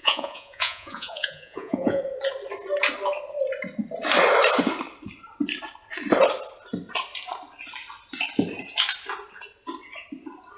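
Wet chewing, lip-smacking and mouth clicks of people eating smoked pork ribs and rice with their fingers, with a louder, longer wet sound about four seconds in and another loud smack a couple of seconds later.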